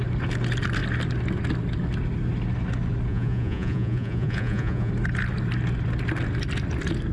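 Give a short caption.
Water spraying and splashing inside a running dishwasher, heard through a waterproof camera sitting in the tub.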